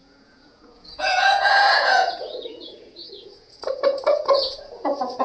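Aseel rooster crowing once, a call about a second long, followed a little later by a string of short clucks.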